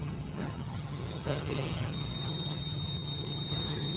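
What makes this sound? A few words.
motor scooter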